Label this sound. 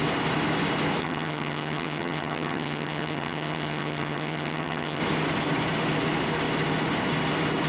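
truck engine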